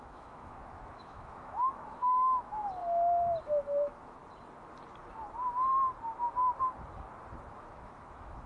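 A person whistling two short phrases of a tune. The first rises, holds, then steps down in pitch; the second rises and breaks into a few short notes.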